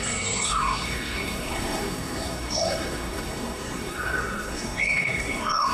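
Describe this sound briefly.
A chorus of many wild songbirds singing and calling in dense bush.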